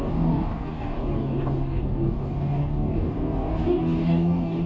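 Honda S2000's four-cylinder engine heard from inside the cabin, its note stepping up and down with the throttle and climbing near the end.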